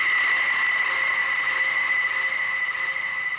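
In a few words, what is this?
scream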